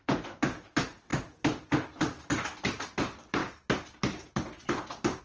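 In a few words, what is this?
hammer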